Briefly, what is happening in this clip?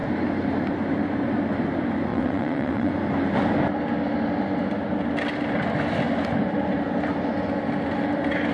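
A heavy demolition machine's diesel engine running steadily, with timber cracking and splintering at intervals as the building's wooden structure is broken up.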